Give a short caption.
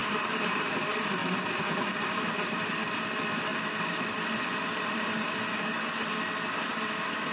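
Electric countertop blender running, described as "so noisy", as it purées chunks of watermelon, banana, pawpaw and avocado with water into juice.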